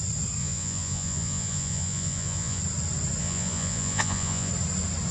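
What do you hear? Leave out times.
Steady high-pitched insect drone over a constant low rumble, with about five short sharp clicks scattered through it.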